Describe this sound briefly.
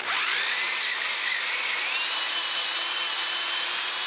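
Power drill boring a 3/8-inch hole through a wooden crossbow stock.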